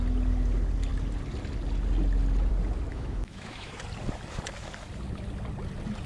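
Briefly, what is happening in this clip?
Seaside ambience with a steady low motor hum, typical of a boat engine on the water.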